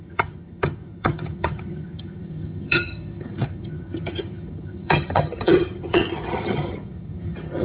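Metal cutlery clinking and tapping against a glass bowl and china plate while curry is scooped and served: a run of sharp clicks, one clink about two and a half seconds in ringing on briefly, and the loudest taps a little past halfway. A steady low hum runs underneath.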